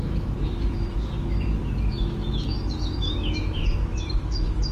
Unnamed Road, Litomyšl, Česko - Outside from inside
Sound of czech birds that I hear every day from a window in my room. Place: Litomyšl